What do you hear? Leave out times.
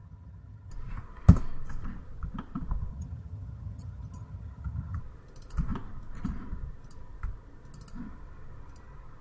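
Computer mouse clicks and keyboard keystrokes, irregular and scattered.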